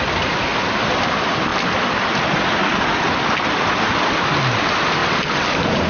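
A steady rushing noise, with a few light sharp clicks about every two seconds that fit trekking-pole tips striking rock.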